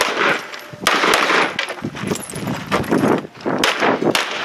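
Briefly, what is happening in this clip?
Pistol shots fired in strings: about a dozen sharp reports at uneven spacing, some in quick pairs and threes, with fainter pops between them.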